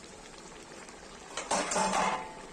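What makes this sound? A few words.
stirring pot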